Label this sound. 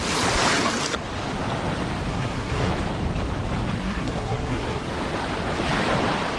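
ocean waves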